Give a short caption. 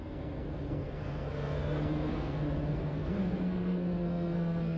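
Suzuki Bandit 1200 inline-four engine running under way, heard from on the bike over wind and road noise.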